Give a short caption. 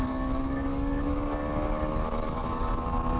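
KTM 390 Adventure's single-cylinder engine pulling hard under acceleration, its pitch climbing steadily.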